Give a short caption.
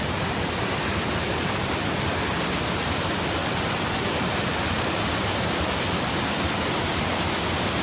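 Water pouring over a weir and churning through the rocks below it, a steady, even rush of whitewater.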